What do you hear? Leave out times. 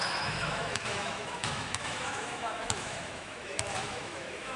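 Basketball game on an indoor court: a ball bouncing, players' voices calling out, and short high squeaks at several points, all echoing in a large hall.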